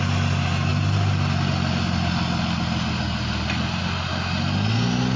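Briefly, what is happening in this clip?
BharatBenz 3723R heavy truck's diesel engine running at idle, a steady low hum.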